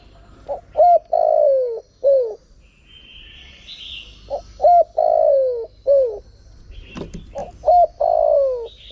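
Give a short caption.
Spotted dove cooing.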